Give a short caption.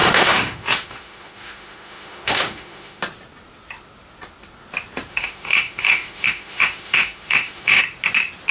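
Hand ratchet wrench working the bolts on the cylinder of a Yamaha XT600 single-cylinder engine. There are scattered knocks and metal rattles.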